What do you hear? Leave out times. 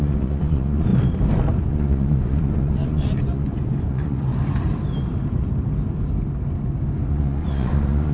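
Car engine and road noise heard from inside a slowly moving car, a steady low rumble, with indistinct voices now and then.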